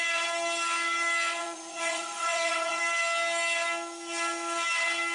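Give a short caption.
Multi-spindle CNC wood carving machine running, its spindles whining at one steady pitch as the cutters carve the wooden blanks.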